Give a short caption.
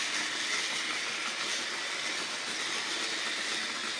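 OO-gauge model trains running on sectional track: a steady whirr of small electric motors with the rattle of wheels on the rails.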